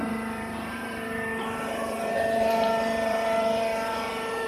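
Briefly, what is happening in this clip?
Rice husk baling machine running, a steady mechanical hum made of several held tones.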